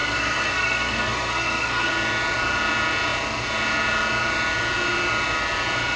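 Steady background hiss with several constant high-pitched tones and a low hum, with no distinct knocks or footsteps.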